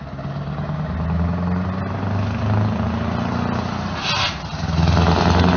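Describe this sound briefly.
Scania V8 truck engines with open exhaust pipes pulling away under load, the exhaust note rising and falling with each gear change.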